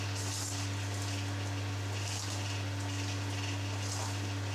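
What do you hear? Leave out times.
Soft, short rustling and patting as fingers press an ash-and-salt coating onto a soft log of goat's cheese on a metal tray, over a constant low electrical hum.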